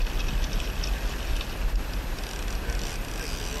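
Steady low rumble and hiss of wind on the camera microphone, over the wash of a shallow, riffling river.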